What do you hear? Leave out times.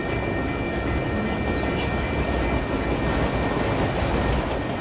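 Union Pacific autorack freight cars rolling past close by: a steady rumble of steel wheels on rail.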